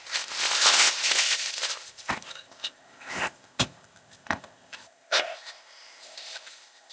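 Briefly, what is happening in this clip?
Clicks and knocks of a car's plastic glove box being opened and handled.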